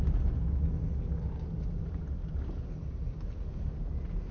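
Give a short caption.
Car engine and road rumble heard from inside the cabin while driving slowly: a steady low rumble with a faint engine hum.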